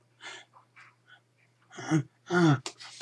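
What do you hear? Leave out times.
A man's voice without clear words: soft breathy puffs.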